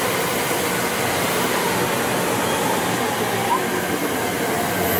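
JR West 683-series electric limited-express train moving along the station platform: a steady rumble of wheels and running gear with faint wavering motor whine.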